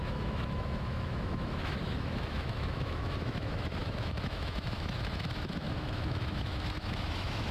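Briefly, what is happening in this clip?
A go-kart engine running at speed on track. Its note slowly rises and falls as the kart speeds up and slows through corners, under heavy wind noise on the microphone.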